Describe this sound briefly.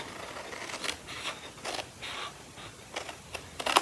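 Small scissors snipping into scored tan cardstock, cutting in along a score line: a run of faint short snips.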